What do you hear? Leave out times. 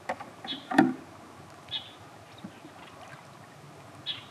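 Irregular splashes and sloshing of shallow river water as someone wades and reaches into it by hand, feeling along the bed for mussels. The splashes come in scattered bursts.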